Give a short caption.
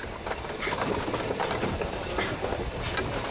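Steam locomotive running gear in motion.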